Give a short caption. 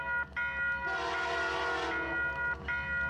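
Canadian Pacific Holiday Train's diesel locomotive horn sounding several blasts as it approaches. The last blast is held long and slides down in pitch as the locomotive passes. After it, the lit cars roll by with a steady rumble and wheel clatter.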